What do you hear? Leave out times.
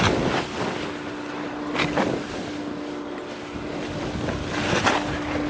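Skis hissing and scraping through snow as they turn, in several separate swishes.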